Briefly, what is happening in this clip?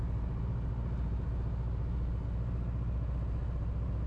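Piston engine and propeller of a two-seat tandem light aircraft droning steadily in cruising flight, heard from inside the cabin.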